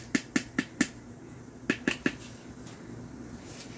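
Spatula knocking against a plastic container while scraping out soft ice cream: a quick run of sharp clicks, about five a second, then three more about one and a half seconds in.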